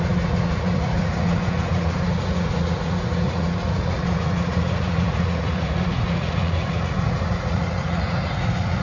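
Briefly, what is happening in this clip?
Rice combine harvester's engine and cutting machinery running steadily at a constant pitch, with a strong low hum throughout.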